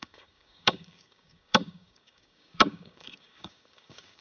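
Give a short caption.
Hatchet chopping into the bark of a felled Douglas fir log, cutting a mark where the log will be bucked.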